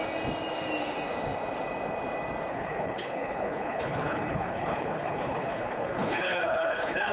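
Tōkaidō Line commuter electric train rolling slowly along the platform and braking to a stop: a steady rumble with thin, high squealing tones from the wheels and brakes. A voice starts near the end.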